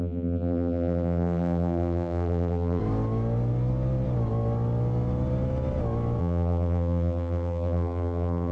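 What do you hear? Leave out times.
Cammed Roush Mustang's 5.0 V8 heard from inside the cabin.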